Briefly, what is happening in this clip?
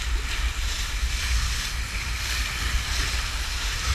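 Kiteboard planing across choppy water: a steady hiss of spray and water rushing past the board, under gusting wind that rumbles on the microphone.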